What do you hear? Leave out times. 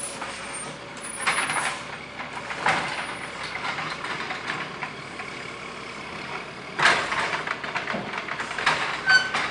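Sterling Condor garbage truck with a Heil Formula 7000 automated side-loader body: its diesel engine running and pulling away.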